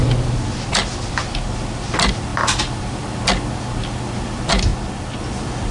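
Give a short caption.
Slow, even ticking.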